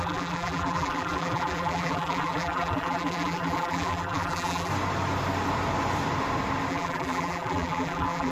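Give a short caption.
Car engine running at low revs with road noise, heard from inside the cabin while creeping in stop-and-go traffic: a steady low hum.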